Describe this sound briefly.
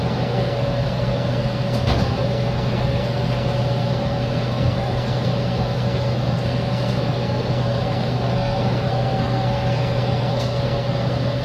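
Inside a JR East 205 series electric train.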